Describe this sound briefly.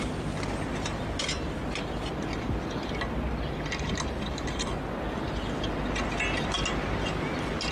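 A garden hoe working the soil: scattered short scrapes and clinks of the metal blade against earth and stones, in irregular strokes over a faint steady hiss.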